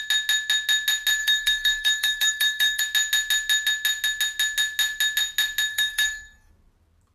Sound effects > Other
Glass applause 22
applause, cling, clinging, FR-AV2, glass, individual, indoor, NT5, person, Rode, single, solo-crowd, stemware, Tascam, wine-glass, XY